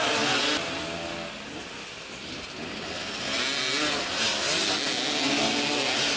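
Several motoball motorcycles' engines revving up and down as the riders jostle for the ball. The sound drops off abruptly about half a second in, then builds again with more revving in the second half.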